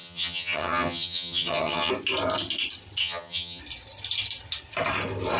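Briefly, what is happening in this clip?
Hot oil sizzling and crackling in a kadai as half-fried bell pepper strips are lifted out with a slotted spoon.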